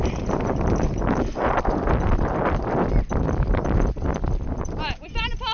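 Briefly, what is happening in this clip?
Hoofbeats of a ridden pony on grass, a continual run of dull thuds as it moves along with other horses.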